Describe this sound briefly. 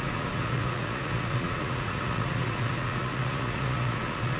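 Coleman CGU gas furnace running with its burners lit: a steady hum and rushing noise from the draft inducer blower and the gas flames.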